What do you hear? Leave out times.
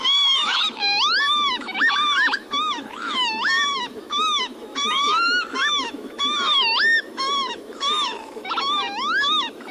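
Several northern lapwings calling together.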